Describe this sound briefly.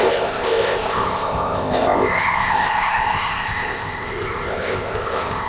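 Drift car sliding sideways, its engine revving up and down over and over while the rear tyres squeal and skid.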